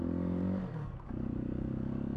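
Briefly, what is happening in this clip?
Janus Phoenix 250's single-cylinder engine accelerating, its pitch climbing steadily.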